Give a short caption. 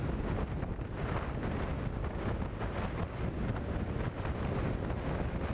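Wind buffeting the action camera's microphone on a moving scooter, over road and engine noise.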